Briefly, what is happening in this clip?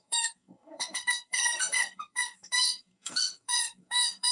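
A squeaky dog toy squeaking again and again as a puppy chews and shakes it: many short, high squeaks in quick, irregular runs.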